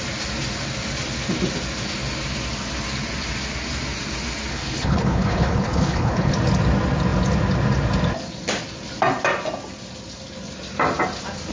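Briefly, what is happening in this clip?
Hot oil sizzling steadily in a frying pan as meat fries.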